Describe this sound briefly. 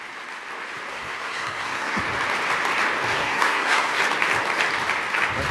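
Seated audience applauding.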